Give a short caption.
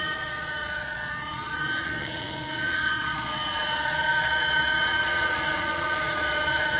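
Align T-Rex 600N RC helicopter's nitro glow engine and rotors running at high rpm in flight, a steady high whine whose pitch shifts slightly with throttle and which grows louder as the helicopter comes close.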